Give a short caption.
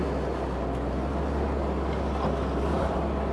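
1943 Willys MB jeep's four-cylinder Go Devil flathead engine idling steadily while warming up from a cold start.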